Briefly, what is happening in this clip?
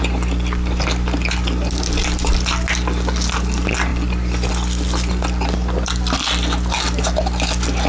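Close-up crunching and chewing of an extra-crispy battered fried chicken leg: many short, sharp crackles of the crust.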